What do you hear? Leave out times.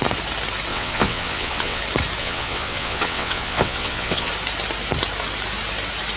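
Forest ambience: a steady hiss with many irregular sharp taps and clicks scattered through it.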